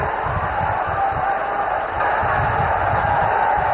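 Steady murmur of a large rally crowd: a low, even background of many voices and general noise, with no single sound standing out.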